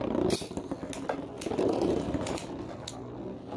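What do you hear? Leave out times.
Beyblade spinning tops whirring and scraping across a plastic sled dish, with irregular sharp clicks as they hit each other.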